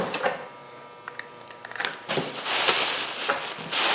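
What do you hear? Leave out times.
Cardboard box being opened by hand: tape slit and flaps pulled back with scrapes and knocks.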